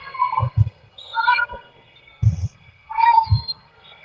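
Short high-pitched shouts and calls from girls and onlookers in a gym during a volleyball rally, with several dull thumps from the play.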